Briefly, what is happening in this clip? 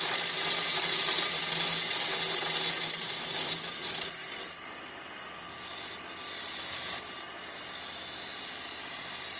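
Wood lathe spinning a red oak blank while a turning tool cuts it.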